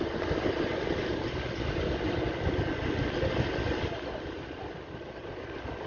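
A vehicle's engine running as it travels along, with a steady rumbling noise that drops briefly about five seconds in.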